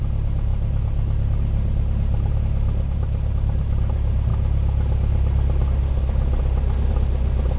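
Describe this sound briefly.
Cessna 172's piston engine and propeller running at low taxi power, heard from inside the cabin as a steady low drone.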